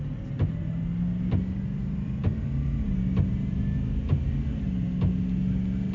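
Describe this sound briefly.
Diesel V8 of a 2003 Ford F-450 tow truck accelerating hard, heard from inside the cab.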